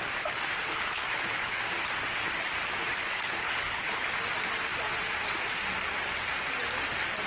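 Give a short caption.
Steady rain falling on a corrugated roof and leafy plants, with scattered sharper drop hits and drips from the roof edge.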